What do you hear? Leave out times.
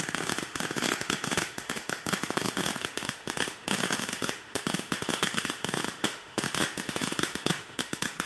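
Fireworks firing in a dense, rapid barrage of bangs and crackling, with columns of sparks shooting up from ground tubes.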